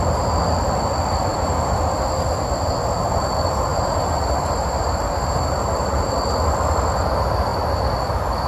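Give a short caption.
Steady outdoor insect chorus, a continuous high-pitched chirring that does not let up, over an even low background rumble.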